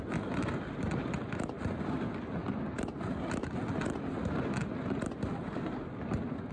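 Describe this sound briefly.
Fireworks display.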